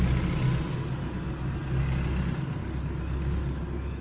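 A motor vehicle's engine running nearby as a steady low rumble that eases off slightly toward the end.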